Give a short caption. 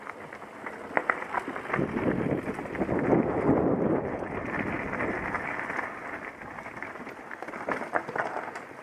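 Mountain bike descending rough, rocky singletrack, heard from an onboard camera: a steady crackle of tyres on gravel and stones.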